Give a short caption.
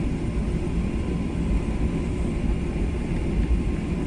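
Boeing 737-800 cabin noise at takeoff.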